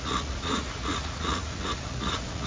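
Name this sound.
kittens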